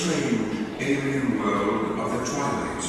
Hull, UK - The Deep ...
The Deep ... Hull ... introduction in the main hall ... open lavalier mics clipped to baseball cap ... all sort of noise ...